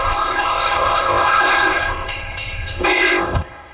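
A train's chime whistle blows one long blast and then a short one over a low train rumble. It cuts off abruptly a little after three and a half seconds in.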